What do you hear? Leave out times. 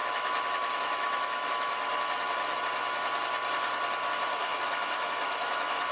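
Metal lathe running while a twist drill, held still in the tailstock chuck, bores a deep hole into the spinning metal shaft. It makes a steady machine whine with one strong tone that doesn't change.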